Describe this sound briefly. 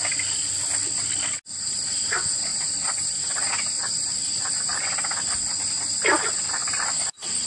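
Steady, high-pitched chorus of night insects, two continuous trills layered over each other. A few light knocks of chopsticks and bowls at the table come through now and then.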